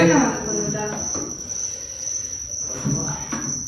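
A steady, high-pitched, cricket-like trill holds one pitch throughout. A man says a word at the start, and faint knocks of movement come near the end.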